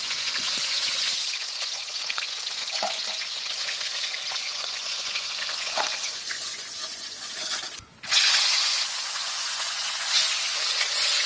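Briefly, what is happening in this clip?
Pieces of snakehead fish frying in hot mustard oil in an aluminium kadai.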